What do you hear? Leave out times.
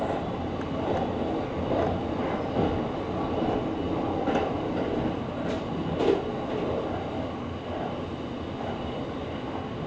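Kintetsu Series 23000 Ise-Shima Liner electric train running, heard from inside its front passenger cabin.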